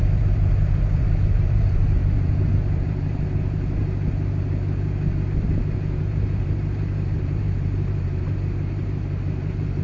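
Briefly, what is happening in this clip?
Pickup truck engine running steadily during a recovery-strap pull in soft sand.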